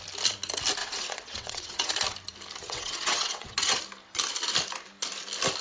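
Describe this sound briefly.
Snail shells clattering and clinking against an aluminium pot and a metal spoon as the snails are stirred, a dense, irregular run of sharp clicks.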